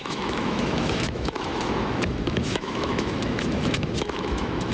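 Tennis rally: racquet strikes and ball bounces as sharp knocks every second or so, with players' footsteps on the court. Under them runs a steady hiss of crowd and broadcast noise.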